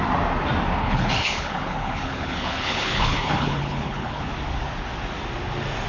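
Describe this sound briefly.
Road traffic: several vehicles pass one after another, each swelling and fading.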